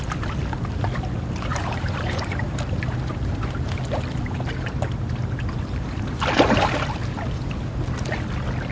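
Shallow water splashing and sloshing around a person's legs and a large inflatable pool float as the float is pushed through the water, with one louder splash about six and a half seconds in, over a steady low rumble.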